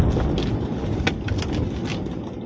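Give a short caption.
Scattered sharp clicks and knocks of crab shells and a crab pot being handled by hand.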